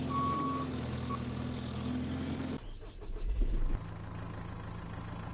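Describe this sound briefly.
Heavy vehicle engine running steadily.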